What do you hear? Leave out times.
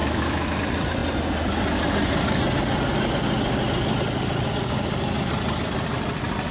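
British Rail Class 20 diesel locomotive pulling away under power, its English Electric eight-cylinder engine running hard with a steady low rumble. A turbocharger whistle rises slowly in pitch as the locomotive gathers speed and passes close by.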